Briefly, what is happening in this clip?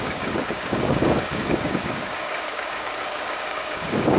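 A car engine running as the car drives on, with uneven, bumpy noise.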